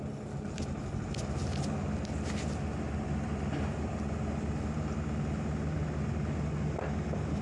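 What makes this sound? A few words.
truck engine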